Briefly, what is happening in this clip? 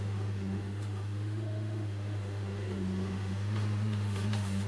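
Skid steer loader's engine running at steady revs as the machine drives and turns while handling a round hay bale.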